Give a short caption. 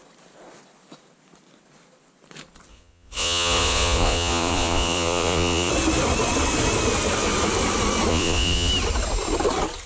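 A cordless drill driving a 150 mm ice auger, boring a hole through thick lake ice.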